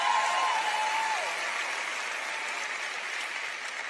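Congregation applauding after a point in a sermon, the applause slowly dying away. A drawn-out shout rises over it in the first second and a half.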